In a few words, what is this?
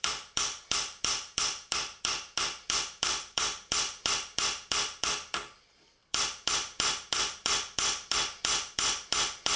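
hammer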